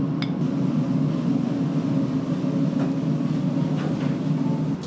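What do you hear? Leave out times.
Steady low rushing noise.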